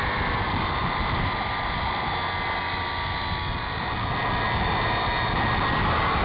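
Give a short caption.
A radio-controlled model airplane's motor and propeller run steadily, with airflow noise, as heard from a camera on board the model.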